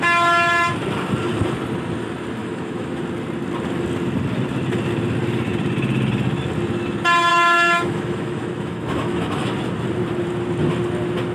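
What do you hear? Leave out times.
Steady road and engine noise of a moving bus.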